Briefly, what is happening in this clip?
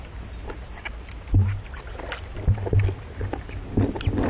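Kayak paddling: water splashing and dripping off the paddle blades, with several sharp knocks of the paddle or handling against the kayak.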